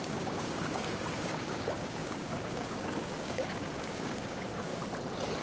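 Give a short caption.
River current rushing steadily through rapids, with a few faint ticks.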